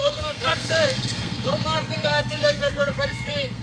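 A person's voice speaking or calling out, with an engine starting to run steadily underneath about one and a half seconds in.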